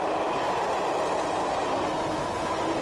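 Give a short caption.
Diesel-hauled passenger train passing with the steady running noise of coaches on the rails.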